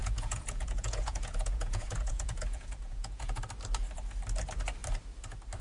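Typing on a computer keyboard: quick, irregular keystrokes with a short pause about five seconds in.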